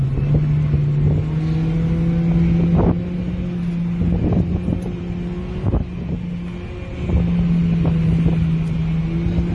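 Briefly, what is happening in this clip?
Car engine heard from inside the cabin: a steady drone.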